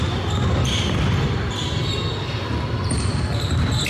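Basketball game play in a gym: the ball bouncing on the hardwood court and several short, high sneaker squeaks about a second apart.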